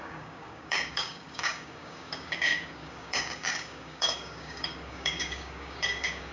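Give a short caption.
Steel spoon scraping and tapping against a ceramic plate, a run of sharp, irregular clinks with a short ring, as grated, set agar-agar (china grass) is pushed off the plate.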